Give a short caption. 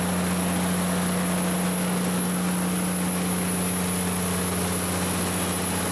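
Cummins QST30 V12 diesel engine of a 750 kW standby generator set running steadily at constant speed, a loud, even low drone. A thin steady high whine sits above it.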